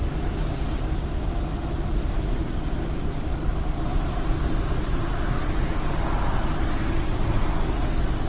Cockerill-Sambre, blast furnace, soccer match
Cockerill-Sambre blast furnace plant and the noise of the crowd at a soccer match on the opposite bank of the river at Standard de Liège. Zoom H2.
Seraing, Belgium, 14 November 2008